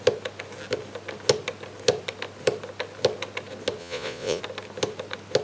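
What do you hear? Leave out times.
Combination wheels of an ABUS Tresor Chain Catena Combo 1385 bike lock being turned by hand, clicking number by number as the lock is decoded.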